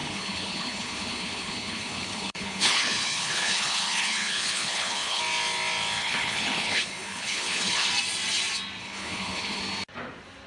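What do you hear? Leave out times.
Sliding table saw running steadily.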